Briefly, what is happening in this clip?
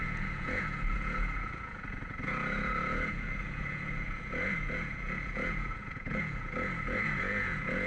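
Honda CRF250R's single-cylinder four-stroke engine revving up and easing off again and again while the motocross bike is ridden, with several loud surges in the revs.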